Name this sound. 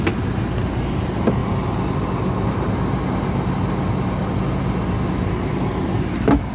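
car engine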